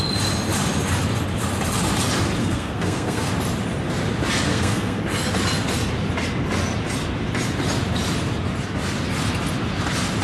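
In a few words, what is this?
freight train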